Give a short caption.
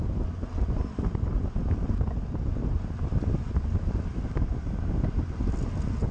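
Wind buffeting the microphone of a camera on a moving road bicycle: a steady, heavy low rumble.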